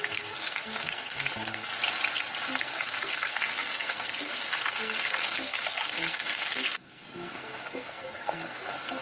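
Panko-breaded shrimp deep-frying in a pot of hot oil: a dense crackling sizzle. It dips suddenly about three-quarters of the way through, then carries on a little softer.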